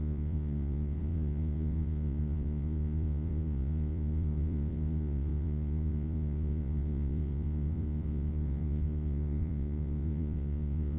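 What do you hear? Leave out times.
Steady cabin rumble inside a Boeing 737-800 on final approach, flaps extended: its CFM56-7B engines and the rushing airflow heard from a window seat, with a faint steady high whine.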